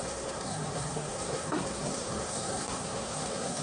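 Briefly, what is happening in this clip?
Pork jowl slices with the skin on sizzling on a hot grill plate, a steady hiss.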